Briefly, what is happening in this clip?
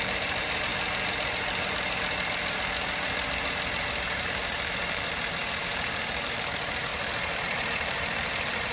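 A Jeep's V6 gasoline engine idling steadily with the hood open; the engine is due for top-end repair work.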